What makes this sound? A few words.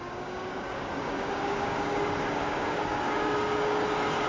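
electric locomotive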